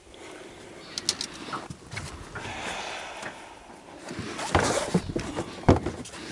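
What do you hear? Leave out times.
A freshly landed golden perch being handled on a brag mat on the boat floor: irregular slaps, knocks and rustling as the fish flaps and is unhooked with pliers.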